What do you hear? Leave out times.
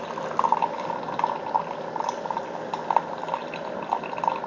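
Keurig K-Iced Essentials single-serve coffee maker brewing: a thin stream of hot coffee running from the spout into a partly filled glass mug, a steady trickling pour.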